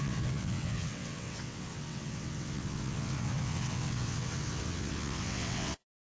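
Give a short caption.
Road traffic running steadily.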